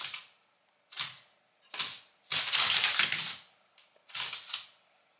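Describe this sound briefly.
A small Shiba Inu (mameshiba) jumping and scrabbling excitedly.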